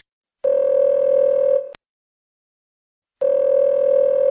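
Mobile phone ringback tone while an outgoing call rings: two long steady beeps, each a little over a second, about three seconds apart.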